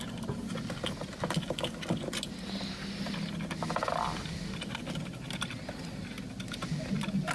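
Small metal clicks and taps as washers and nuts are fitted onto the potentiometer shafts of a guitar amp's control panel, with a brief louder rattle of clicks about three and a half seconds in.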